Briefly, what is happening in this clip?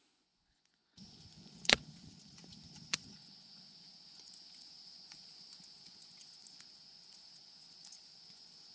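Crickets chirring in one steady, high, unbroken drone.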